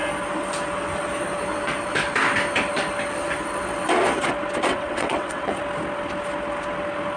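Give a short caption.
A few sharp knocks and clatters of kitchen utensils on the counter, in two short clusters, over a steady faint hum.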